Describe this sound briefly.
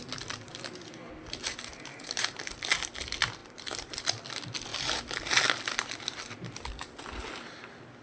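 Foil trading-card pack wrapper being torn open and crinkled by hand, faint. A couple of sharp clicks come first.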